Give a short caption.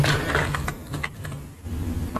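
Typing on a computer keyboard.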